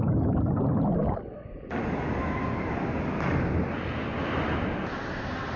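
Cliff-jump plunge heard through a waterproof action camera: a loud, muffled rush of water and bubbles while underwater, which drops away about a second in. Then the camera surfaces into steady open water noise, with a short splash a little later.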